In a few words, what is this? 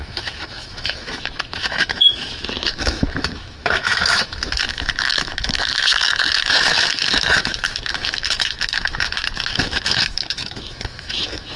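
card pack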